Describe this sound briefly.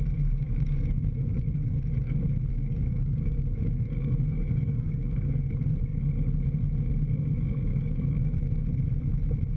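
Steady rumble of a mountain bike's tyres rolling fast over a leaf-covered dirt trail, heard close to the front wheel, mixed with wind rushing over the microphone.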